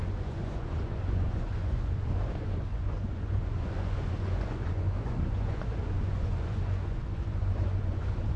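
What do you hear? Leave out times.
Motorboat engine running steadily at low speed, with water washing along the hull and wind on the microphone.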